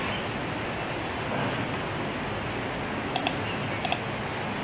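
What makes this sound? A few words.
clicks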